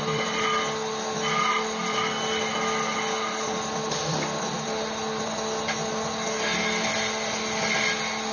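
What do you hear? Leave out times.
Small automatic-feeding CNC wood lathe turning a wooden drawer-knob blank: a steady motor hum under the rasp of the cutting tools on the spinning wood, with repeated louder bursts of cutting.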